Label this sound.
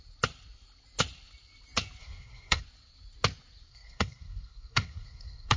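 digging tool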